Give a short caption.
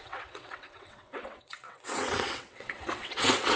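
Close-miked eating of spicy ramen noodles.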